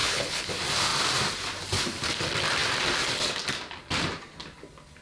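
Bubble-wrap packaging rustling and crinkling as it is pulled off a motorcycle exhaust muffler, with a couple of sharp knocks; the rustling stops about four seconds in.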